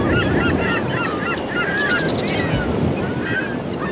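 A flock of birds calling, many short overlapping calls, over a steady rush of wind and water.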